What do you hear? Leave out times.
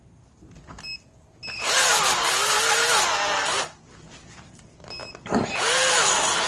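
Cordless drill spinning a homemade sandpaper-wrapped electrode to clean the engine block's bolt holes.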